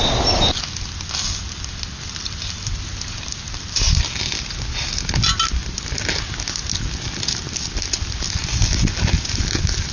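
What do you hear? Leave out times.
Wood embers crackling and popping under a kebab spit-roasting over the coals, with dry-leaf rustling.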